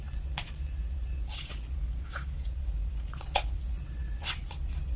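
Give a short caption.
Hands kneading and stretching clear slime packed with star-shaped sequins.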